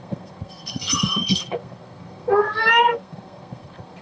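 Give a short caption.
Kittens mewing faintly.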